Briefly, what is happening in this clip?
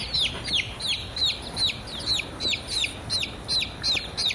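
Baby chicks peeping without a break.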